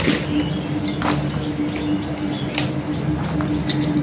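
A few faint, brief rustles and light clicks from vegetables being handled and moved about on a woven plastic bag, over a steady low hum.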